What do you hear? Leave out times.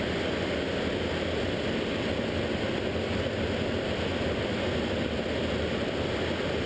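BAC Jet Provost in flight, heard from inside the cockpit: its Viper turbojet and the airflow make a loud, steady rushing noise.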